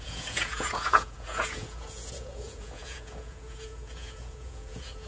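Sheets of scrapbook paper being handled and slid over a cutting mat: a few soft rustles and scrapes in the first couple of seconds, then it falls nearly quiet.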